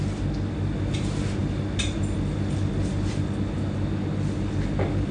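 Plastic parts of a pedestal fan knocking and clicking a few times as they are handled and fitted together, over a steady low hum.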